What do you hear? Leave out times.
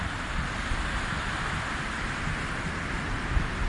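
Small waves breaking and washing up a sandy beach, a steady rushing hiss, with wind rumbling on the microphone.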